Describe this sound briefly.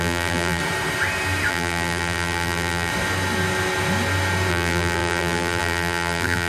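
Grizzly G0704 benchtop mill converted to CNC.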